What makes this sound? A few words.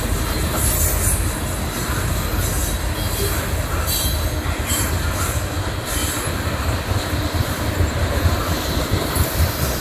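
freight train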